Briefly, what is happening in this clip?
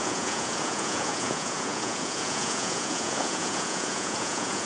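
Heavy thunderstorm rain pouring steadily: a dense hiss of falling drops with many sharp little hits on surfaces.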